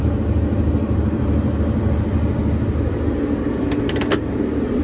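Tractor engine running steadily, heard from inside the cab, with a quick cluster of clicks about four seconds in.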